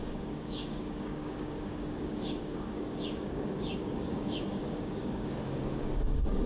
Ramallah - friday afternoon outside 1
first go! recorded on zoom H1
22 May, 15:39